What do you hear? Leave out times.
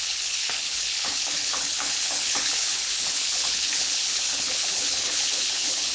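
Anchovies coated in corn flour sizzling steadily in hot oil in a frying pan, a constant crackling hiss of fish frying.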